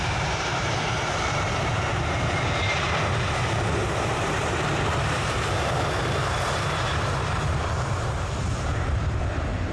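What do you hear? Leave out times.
Airliner engines: a steady rush with a faint high whine, growing slowly louder.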